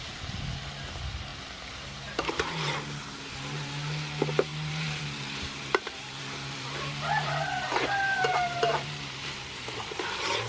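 Shrimp sizzling in hot oil in a frying pan while a metal spatula stirs them, with sharp scrapes and clicks of the spatula against the pan.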